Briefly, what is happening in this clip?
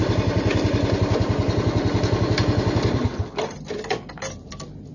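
Yamaha motor scooter engine running as it is ridden, revving up and easing off several times.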